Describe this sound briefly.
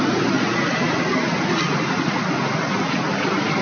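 Steady rushing background noise, even throughout.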